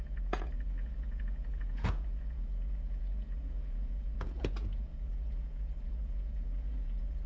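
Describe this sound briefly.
Steady low refrigerator hum with about fifteen sharp clicks and knocks at irregular intervals.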